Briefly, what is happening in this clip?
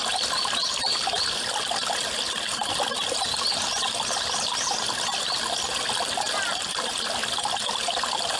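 Water trickling and splashing steadily: a thin stream from a pipe falls into a brimming ceramic basin, and the overflow pours from a stone spout into a stone cistern below.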